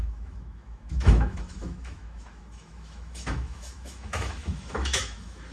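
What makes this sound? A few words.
wardrobe door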